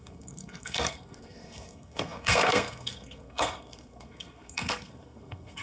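Crab legs being cracked and picked apart by hand: a handful of short, sharp shell cracks and snaps, the loudest about two seconds in.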